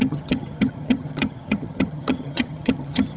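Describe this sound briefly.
Engine oil glugging as it pours from a large plastic pail into a funnel.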